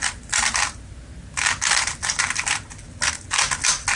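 A 3x3 Rubik's-type speedcube being scrambled by hand: quick flurries of plastic clicks as its layers are turned, with a short pause about a second in.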